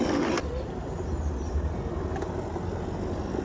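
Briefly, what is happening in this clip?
A 16mm-scale garden railway railcar, driven by a gearhead motor through a bevel gear, running along the track with a steady mechanical rattle and scattered clicks of the wheels on the rails.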